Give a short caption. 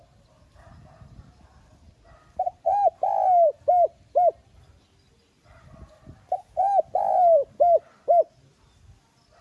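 Spotted dove cooing.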